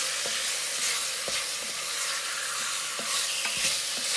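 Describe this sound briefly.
Chunks of beef sizzling in hot olive oil in a heavy enamelled pot, stirred with a wooden spoon that knocks against the pot now and then.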